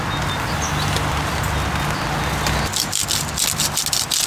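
Handling of camp gear: a quick, irregular run of clicks and rustles starting about three seconds in, over a steady low hum.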